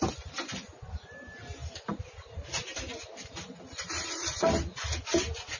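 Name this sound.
utility knife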